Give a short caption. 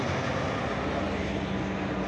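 Propeller drone and turbine whine of turboprop aircraft flying over in formation, a large four-engine transport with a smaller twin-engine one.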